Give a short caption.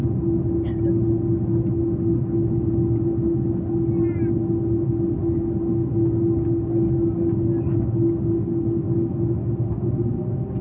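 Airbus A330-200 cabin noise while taxiing, heard from a seat behind the wing: a steady rush of engine and air noise with a constant hum tone running through it, and a few faint clicks.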